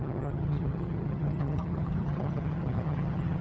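A car engine running at a steady idle. Its low rumble starts abruptly about half a second in.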